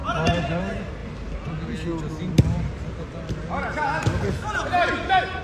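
Shouting voices from players and spectators during an indoor five-a-side football game, with a few sharp thuds of the ball being kicked; the loudest thud comes about two seconds in.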